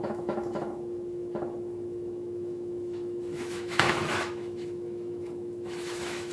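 Light handling noises at a work table: a single knock about four seconds in, then a stretch of rustling, over a steady low hum.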